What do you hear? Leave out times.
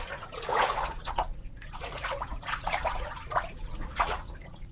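Water trickling and splashing.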